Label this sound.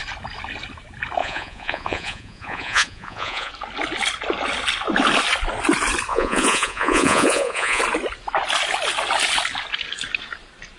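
water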